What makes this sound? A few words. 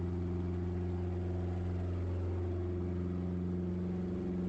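aircraft engine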